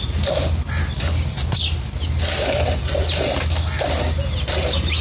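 Hand-milking: squirts of milk hissing into a steel bucket of frothy milk, in an uneven rhythm of one or two strokes a second.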